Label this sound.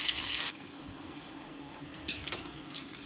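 water splashing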